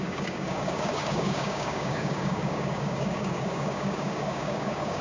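A boat's engine running with a steady low hum, under a wash of wind and water noise.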